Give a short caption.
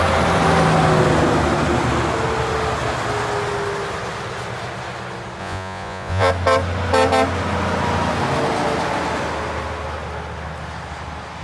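Heavy trucks passing on a highway, a steady rush of tyre and engine noise.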